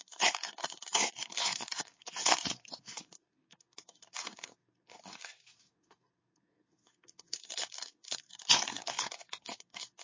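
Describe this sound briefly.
Foil trading-card pack wrappers crinkling and tearing open, and cards being handled, in three main spells of rustling with short pauses between them.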